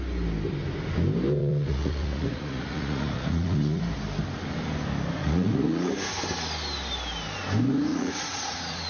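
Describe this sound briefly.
Twin-turbo 3.5-litre EcoBoost V6 of a 2018 Shelby Raptor Baja pickup being revved.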